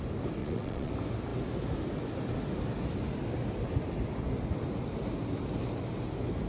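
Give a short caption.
Steady rush of a mountain stream tumbling over small waterfalls in a rocky gorge.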